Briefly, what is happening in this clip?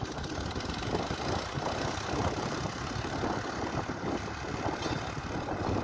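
Diesel engines of two Swaraj tractors, an 855 and a 963, running under load as they pull disc ploughs through the soil.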